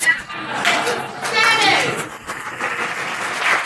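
Audience laughing and murmuring in a large hall, with one high voice rising above the crowd about one and a half seconds in.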